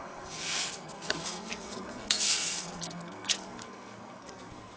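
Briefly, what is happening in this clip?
Handling of a portable gramophone's carrying case as it is turned over and touched.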